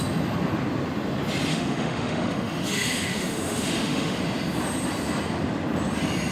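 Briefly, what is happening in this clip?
Freight train passing close by.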